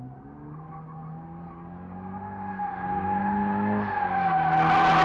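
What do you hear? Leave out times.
A car drifting past.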